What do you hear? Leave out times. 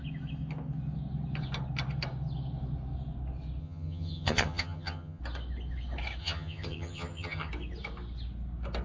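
Scattered metal clinks and knocks of a wrench working the bolts of an Allis-Chalmers D19 tractor's starter, with birds chirping in repeated trills.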